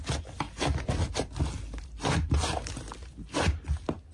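Thick white slime being squeezed and pressed between fingers, giving a run of irregular crackling, squelching pops.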